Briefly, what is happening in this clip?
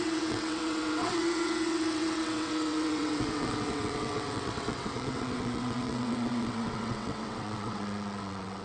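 A 2004 Yamaha YZF-R1's inline-four engine, breathing through Scorpion silencers, winds down off the throttle on a dyno roller. Its pitch falls steadily from about 12,000 rpm to roughly half that.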